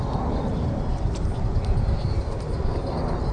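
Low, uneven outdoor rumble with no clear single source, with a few faint clicks.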